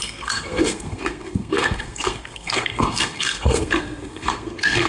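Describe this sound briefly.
People eating tteokbokki with chopsticks: wet chewing and slurping, with frequent sharp clicks of chopsticks and dishes against bowls.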